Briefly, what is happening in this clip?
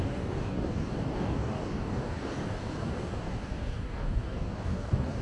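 Wind buffeting the microphone: a steady, fluttering low rumble with no distinct events.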